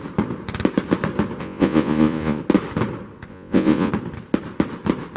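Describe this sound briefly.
Aerial fireworks shells bursting.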